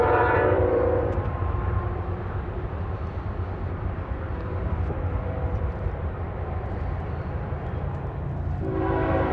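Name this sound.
train horn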